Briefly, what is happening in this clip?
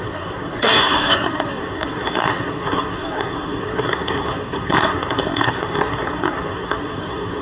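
A spoon knocking and scraping against a glass baking dish while spreading thick white sauce.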